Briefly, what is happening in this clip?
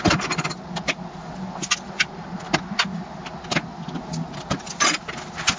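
Scattered light clicks, taps and small rattles of objects being handled on a workbench.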